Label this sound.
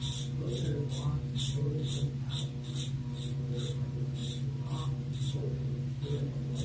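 safety razor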